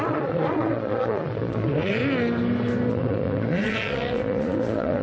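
Racing jet ski (personal watercraft) engines running hard, the engine note rising sharply about one and a half seconds in and again about three and a half seconds in as riders accelerate out of the turns.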